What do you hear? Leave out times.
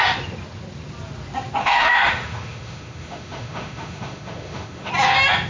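Chickens calling.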